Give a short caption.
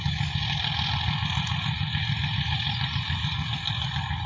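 Distant diesel-hauled passenger train running steadily along the line, a continuous rumble with a higher hum over it, with wind buffeting the microphone.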